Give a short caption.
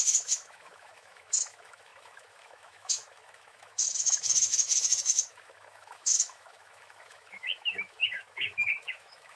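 Female Pekin robin (red-billed leiothrix) calls used to lure males.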